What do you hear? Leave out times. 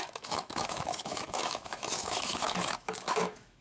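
Crackly tearing and crinkling as the foil seal of a Littlest Pet Shop Hungry Pets toy can is peeled and pulled away by hand.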